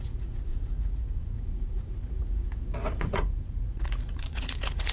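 Trading cards being handled with a few soft clicks, then, from about three and a half seconds in, the rising crinkle of a foil trading-card pack wrapper being handled and torn open.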